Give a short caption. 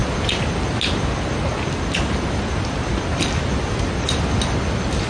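Eating by hand.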